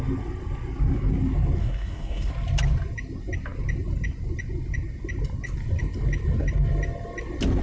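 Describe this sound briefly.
Road and engine noise heard from inside a moving car: a low rumble that swells and eases as the car drives on.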